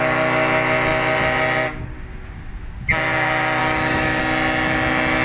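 Hurtigruten coastal ship's horn sounding long, steady blasts as two ships meet, the customary greeting between passing ships: one blast ends about one and a half seconds in, and after a short gap a second long blast starts and holds.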